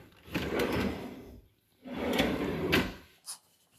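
Closet drawers sliding open and shut: two long slides of about a second each, then a light knock near the end.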